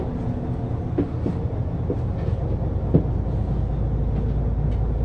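Hyundai Universe coach engine idling, a steady low rumble heard inside the passenger cabin. A few light knocks come in the first half, and the rumble grows a little stronger about three and a half seconds in.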